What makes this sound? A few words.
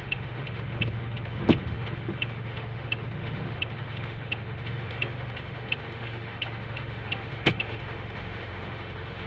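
car indicator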